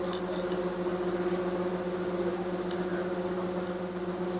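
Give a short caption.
Low steady hum with a few faint clicks as wires and connectors are handled on the water heater's circuit board.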